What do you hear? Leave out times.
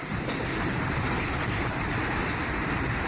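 R179 subway car running on elevated track, heard from inside: a steady rumble and hiss of wheels on rail.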